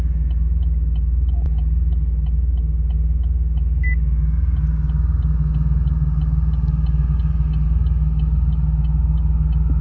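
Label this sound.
car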